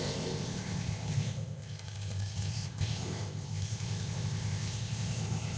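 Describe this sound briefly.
Daihatsu Taft Hiline's engine working under load on a slippery off-road track.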